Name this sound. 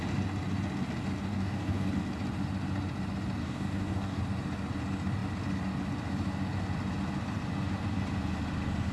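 combine harvester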